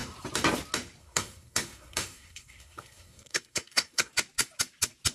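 Hammer striking a split-bamboo slat against a wooden post as it is fastened: a few separate blows, then a quick, even run of light taps, about six a second, over the last two seconds.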